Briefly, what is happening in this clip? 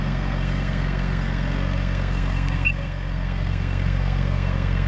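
Backhoe loader's diesel engine running steadily as the machine drives with a pallet load on its front forks.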